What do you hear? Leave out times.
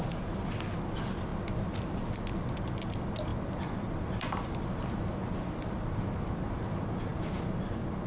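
Glass dropper bottles, droppers and a small glass beaker being handled: scattered faint clicks and taps.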